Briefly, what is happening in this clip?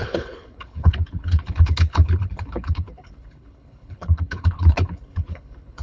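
Typing on a computer keyboard.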